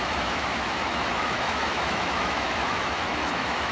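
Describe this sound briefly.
Steady rushing hiss of rain and wind in a storm, even throughout with no distinct events.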